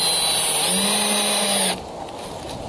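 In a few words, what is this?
walkie-talkie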